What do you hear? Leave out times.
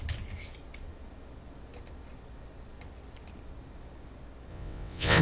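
Computer keyboard and mouse clicking: scattered light clicks as a search term is typed into a web search box.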